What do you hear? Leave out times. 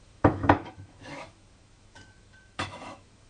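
Chef's knife chopping spring onion on a wooden cutting board.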